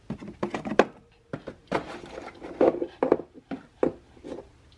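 Small plastic nail-product jars knocking and clicking against each other and into cardboard shelf bins as they are set down by hand, a string of irregular knocks.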